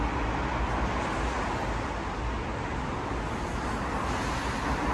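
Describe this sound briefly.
Steady background noise on an elevated subway platform, mostly the low, even rumble of road traffic from the streets below, with no train moving.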